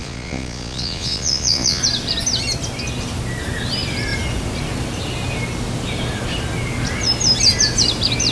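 Birds singing: two bursts of a quick run of high chirping notes, about a second in and again near the end, with softer calls between, over a faint steady low hum.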